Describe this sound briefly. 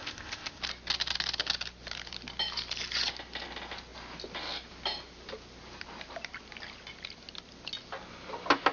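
Handling noise at a table: irregular small clicks, crinkles and rustles as objects are fiddled with and papers and cups moved.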